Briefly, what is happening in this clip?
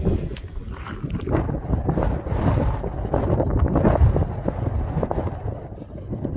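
Wind gusting across the microphone, an uneven buffeting rumble.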